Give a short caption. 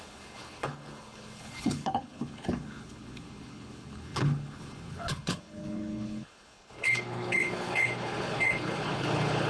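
Clicks and knocks of a GE turntable microwave oven being handled, its door opened and shut.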